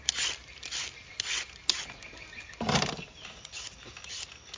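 Julienne peeler scraping strips off a raw carrot, then a cucumber, in short rasping strokes about twice a second. A louder, duller stroke comes about three seconds in.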